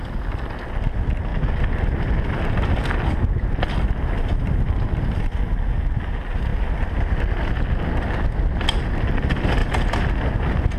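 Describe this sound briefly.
Wind buffeting a helmet-mounted camera's microphone as a downhill mountain bike runs fast over a dirt and gravel trail, with tyre rumble underneath. A few sharp knocks come through as the bike hits bumps.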